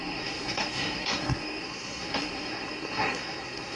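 Wet hands squeezing and pressing fresh cheese curd over a steel plate to force the water out, with a few sharp clicks against the plate, the loudest about a second in.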